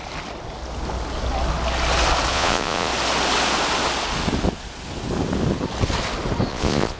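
Small waves breaking and washing up the sand at the water's edge, with wind buffeting the microphone. One wash swells up about two seconds in and drops away near the five-second mark.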